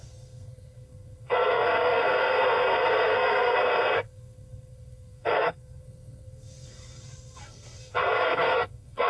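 VHF FM transceiver tuned to the ISS downlink on 145.800 MHz, sounding loud bursts of static hiss from its speaker that start and stop abruptly: one lasting about two and a half seconds, a short blip, and two more near the end. This is the receiver picking up noise from a weak, not yet readable signal from the space station.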